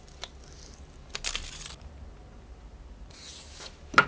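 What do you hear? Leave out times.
Handling sounds of sheet-metal parts on a wooden workbench: a few sharp clacks and knocks as the metal flaps and box are moved and set down, with two brief tearing hisses of adhesive tape backing being peeled.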